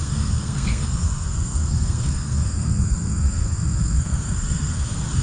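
Low, uneven rumble of wind on the microphone, with a steady high drone of insects behind it.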